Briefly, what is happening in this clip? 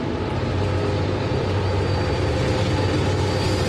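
Empty ethanol tank cars rolling past with a loud rattling clatter and a steady squealing tone from the wheels.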